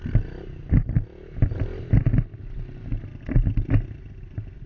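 Dirt bike running as it is ridden over bumpy grass, heard from a helmet-mounted camera. The loudest sounds are repeated heavy low thuds, about nine over five seconds, of bumps and wind buffeting hitting the microphone.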